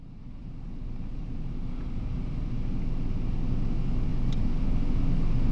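Low, steady rumble of a car driving, heard as road and engine noise from inside the cabin, fading in gradually from silence.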